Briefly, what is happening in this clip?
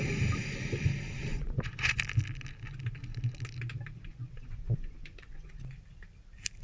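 Scuba diver's regulator breathing underwater.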